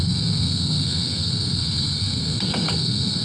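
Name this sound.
pot stand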